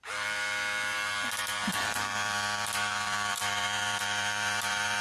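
Philips Series 5000 cordless hair clipper switched on, its motor and blades running with a steady buzz. A few light clicks sound over it from about one and a half seconds in.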